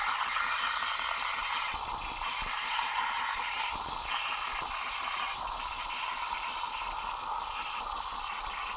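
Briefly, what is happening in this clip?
Gaggia Babila steam wand steaming milk in a stainless steel frothing pitcher, its tip in the milk: a steady hiss.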